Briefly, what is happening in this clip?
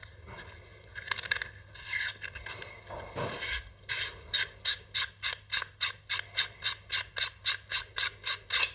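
Small threaded camera adapter parts being twisted in the hands: a few scrapes.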